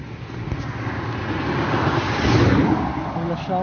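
A passing vehicle: a rushing noise that swells, peaks a little past halfway and fades away. A sharp click right at the start and a short voice sound near the end.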